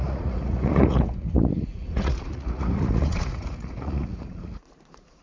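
Wind buffeting the camera microphone over the rumble of knobby tyres on a dirt trail as a mountain bike rides fast downhill, with several louder bursts from bumps and gusts. The noise cuts off suddenly about four and a half seconds in, leaving a quiet background.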